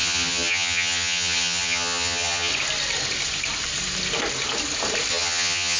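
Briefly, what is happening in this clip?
Diced carrots and potatoes sizzling steadily in oil in a nonstick frying pan, stirred with a spatula that scrapes and taps against the pan.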